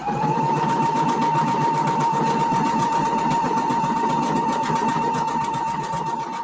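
Husqvarna Viking computerized sewing machine running steadily at speed. A steady motor whine sits under a rapid, even patter of needle strokes as it sews a wide Omni-Motion decorative stitch that moves the fabric sideways.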